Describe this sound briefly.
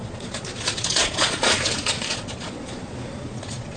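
Plastic-foil trading card pack wrappers crinkling and tearing as baseball card packs are ripped open one after another.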